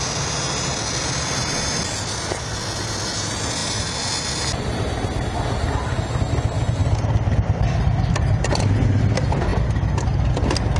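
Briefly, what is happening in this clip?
Honda VFR motorcycle's V4 engine running.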